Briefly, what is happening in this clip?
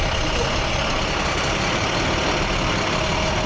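Dump truck driving on a gravel road, its engine and tyres growing louder as it comes close and passes.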